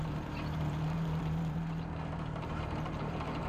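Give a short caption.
Side-by-side UTV engine running steadily under load, heard from on board.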